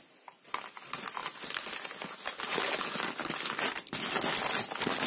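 Crumpled packing paper crinkling and rustling as hands handle a bare-root orchid plant on it. It is quiet for a moment at the start, then the crackling gets going and is loudest near the end.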